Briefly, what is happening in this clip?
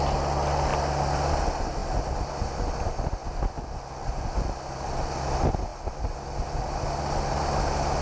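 A 4x4 ploughing through deep flood water: a continuous rush and splash of water surging along the side of the vehicle, over a steady low engine drone.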